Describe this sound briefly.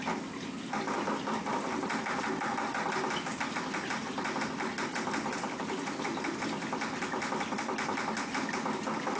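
Wort running through a tube into a glass carboy and splashing into the foam already inside it, a steady bubbling patter of liquid filling the fermenter.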